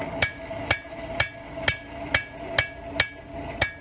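Blacksmith's hand hammer forging a hot iron rod on an anvil: about nine steady blows, roughly two a second, each with a short bright metallic ring from the anvil and rod.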